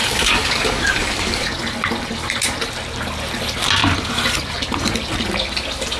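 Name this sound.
water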